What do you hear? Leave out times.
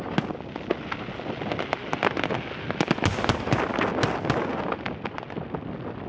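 Aerial fireworks display.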